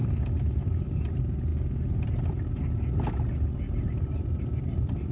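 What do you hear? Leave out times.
Road and engine noise heard inside a moving car's cabin, a steady low rumble, with a few sharp clicks.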